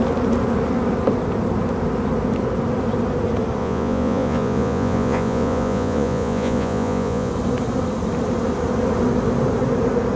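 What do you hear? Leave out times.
Many honeybees buzzing around an open hive: a steady, dense drone.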